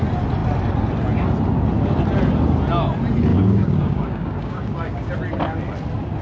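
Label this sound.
motorcycle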